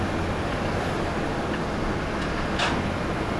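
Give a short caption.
Jet engines of an Airbus A350 (Rolls-Royce Trent XWB turbofans) at takeoff thrust as the airliner finishes its takeoff roll, lifts off and climbs away.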